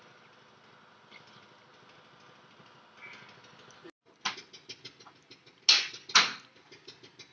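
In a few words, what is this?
knocking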